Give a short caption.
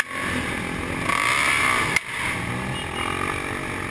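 Motorcycle engines of a large group ride, the nearest engine revving up and falling back with a stretch of steady running in between, over road and wind noise.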